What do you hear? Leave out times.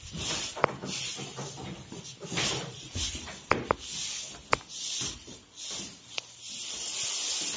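Handling noise from a handheld camera carried by someone walking: repeated rubbing swishes, with irregular sharp clicks of footsteps and knocks on hard floors.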